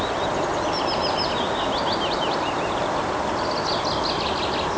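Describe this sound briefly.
Songbirds singing: repeated rapid trills of short, high, falling notes in phrases with brief pauses, over a steady background noise.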